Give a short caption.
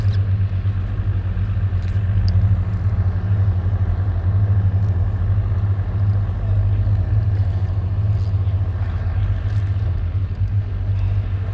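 Steady low engine hum of an idling motor, with a few faint light clicks.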